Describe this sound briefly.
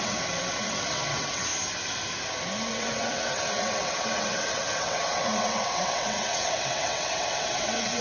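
Handheld hair dryer blowing steadily while drying a small dog's fur, its airflow noise constant and unbroken.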